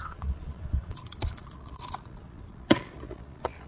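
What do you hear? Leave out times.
Hen's eggs cracked one after another against the rim of a plastic bowl, sharp shell taps with the contents dropping wetly into the bowl.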